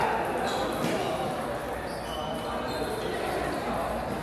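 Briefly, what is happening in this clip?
Table tennis balls clicking off tables and paddles at scattered moments.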